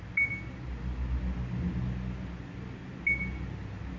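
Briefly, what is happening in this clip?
Mio MiVue 786 dashcam beeping as its touchscreen menu is tapped.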